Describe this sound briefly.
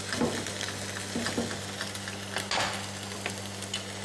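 Beef and bell peppers frying in a wide pan, stirred with a wooden spatula that scrapes and knocks against the pan.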